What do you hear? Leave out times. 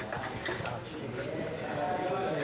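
Indistinct background chatter in a room, broken by scattered sharp clicks and knocks.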